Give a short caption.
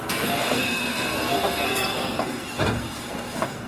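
Keio 9000 series commuter train running past close alongside on the next track, heard from the cab of a standing train: wheels clattering over the rails.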